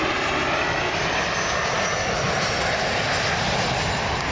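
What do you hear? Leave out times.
Bombardier CRJ-900 regional jet's CF34 turbofans passing low overhead on approach.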